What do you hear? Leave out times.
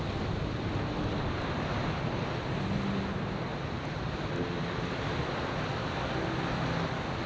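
Ocean surf: waves breaking and washing in, a steady rushing noise.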